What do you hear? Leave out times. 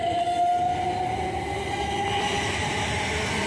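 c2c Class 357 electric multiple unit pulling out and gathering speed past the platform.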